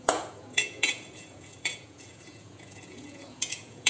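A metal spoon clinking and scraping against a tawa (flat griddle) while stirring coriander seeds that are being dry-roasted: about six sharp, irregular knocks.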